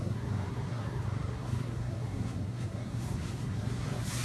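Steady low mechanical hum of onboard equipment in a boat cabin, with a brief soft rustle near the end.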